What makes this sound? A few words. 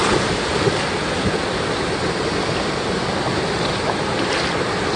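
ocean surf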